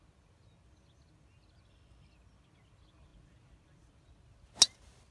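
A driver striking a golf ball off the tee: one sharp, loud crack near the end, with a short ringing tail.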